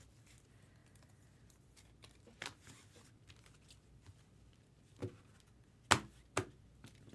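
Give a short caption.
Trading cards and packs being handled on a table.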